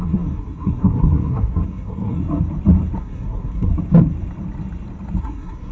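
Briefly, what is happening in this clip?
Roadside hawk bathing in a shallow water basin.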